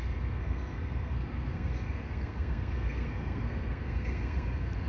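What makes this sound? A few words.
freight train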